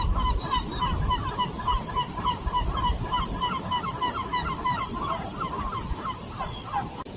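A flock of geese honking, many short calls overlapping several times a second over a low rumble. The honking cuts off abruptly about six and a half seconds in, leaving a faint steady background.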